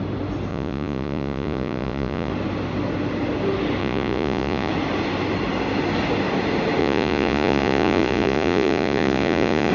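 Metro train arriving at an underground station platform. The rumble of its wheels and motors grows steadily louder as it comes out of the tunnel and runs in alongside the platform, with a faint whine held through the middle.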